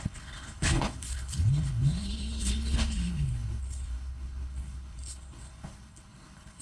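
Two sharp knocks, then a domestic cat's single long meow, about two seconds long, rising and then falling in pitch.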